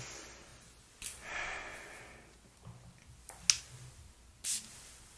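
Hair perfume spritzed from a spray bottle: two hissing sprays, one right at the start and a second about a second in, followed by a couple of sharp light clicks.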